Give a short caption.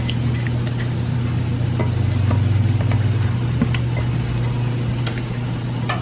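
A spoon clicking and scraping against the pot and glass bowl as thick cranberry sauce is scooped out, in scattered light taps over a steady low hum.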